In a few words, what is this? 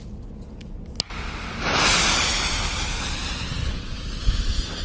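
firework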